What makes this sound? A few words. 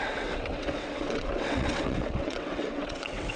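breathing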